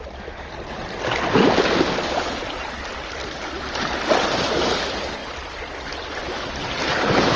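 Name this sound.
waves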